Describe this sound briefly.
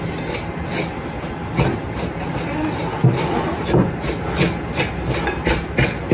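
Wooden spoon and hands working stiff cookie dough in a glass bowl.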